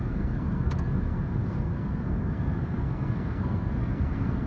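Car cabin noise while driving slowly: a steady low rumble of engine and tyres, with one short click about a second in.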